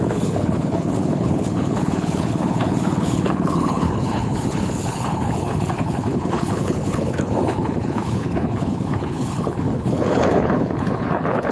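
Motor bangka's engine running steadily while the boat is underway, with wind on the microphone. A brief louder rush of noise comes near the end.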